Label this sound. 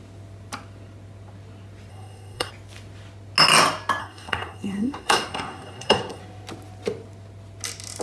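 mixing bowl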